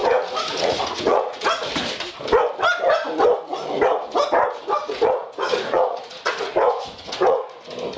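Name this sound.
dog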